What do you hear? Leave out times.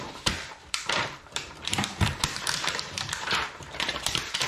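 Blue plastic shrink wrap being peeled and pulled off a lithium-ion e-bike battery pack, crinkling in dense, rapid crackles.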